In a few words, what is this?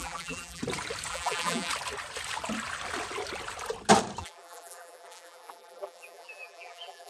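pouring water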